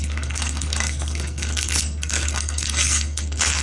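Thin plastic wrapper of a soft-baked fruit snack bar crinkling and crackling as it is pulled open by hand, with one sharper, louder crackle near the end. A steady low hum runs underneath.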